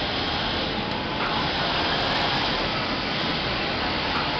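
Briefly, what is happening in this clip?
Steady, loud din of a garment factory sewing floor, with many industrial sewing machines running at once.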